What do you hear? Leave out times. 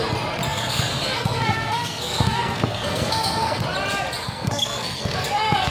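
Basketball game in a gym: a ball bouncing on a hardwood floor and players moving on the court, under steady chatter and calls from spectators and players, echoing in the hall.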